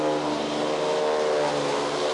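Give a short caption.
A motor running steadily with a pitched hum, its pitch sagging slightly a few times as if under varying load.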